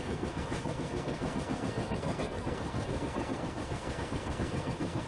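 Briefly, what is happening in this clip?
Passenger train coach running at speed, heard from an open door: a steady rumble and clatter of wheels on the rails.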